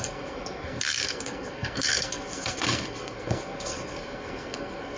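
Small die-cut paper pieces being handled and glued on a craft table: a few short rustles and sharp clicks, about four events in all.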